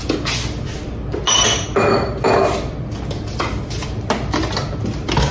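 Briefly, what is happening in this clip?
Scattered clinks and knocks of glass and ceramic containers being picked up and set down on a granite countertop and wooden tray.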